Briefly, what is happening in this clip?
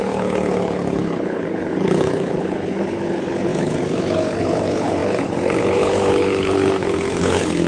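Racing katinting longtail boat's engine running flat out as the boat speeds past, its pitch wavering up and down.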